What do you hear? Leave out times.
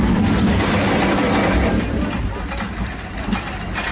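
Arrow Dynamics steel looping roller coaster (Vortex) train running along the track at speed: its wheels rumble on the steel rails, with wind rushing across the microphone.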